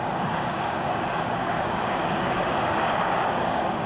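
Steady rushing noise with a faint hum beneath it, swelling slightly near the end: the ambient sound at the launch tower as the caught Super Heavy booster vents vapour.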